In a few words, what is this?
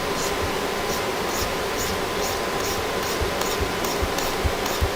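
tablet pen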